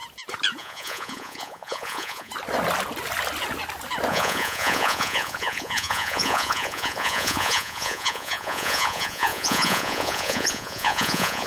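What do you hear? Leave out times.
American coots calling: a dense run of short, repeated honking and clucking notes from several birds at once, the aggressive calls coots give when fighting.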